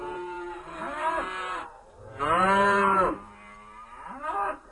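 Cattle mooing: several drawn-out moos, the loudest about halfway through and a short one near the end, then the sound stops abruptly.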